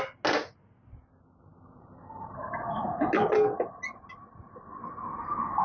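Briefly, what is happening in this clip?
Workshop tool and metal-part sounds while a Honda Vision 110 scooter's clutch side is being taken apart.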